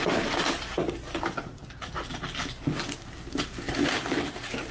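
Irregular rustling with light clicks as small packets of anklets are handled and opened by hand.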